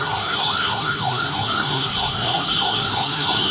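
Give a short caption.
A vehicle siren in fast yelp mode.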